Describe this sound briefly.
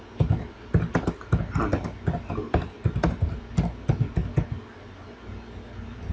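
Typing on a computer keyboard.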